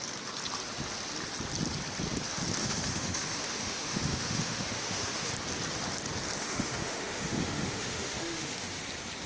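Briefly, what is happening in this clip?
Steady hiss of water with occasional low splashes.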